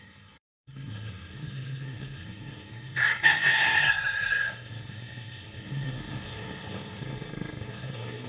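A rooster crows once, about three seconds in, the call falling in pitch at its end. Under it runs a steady rush of water being poured from a cooking pot over a slaughtered chicken in a plastic basin.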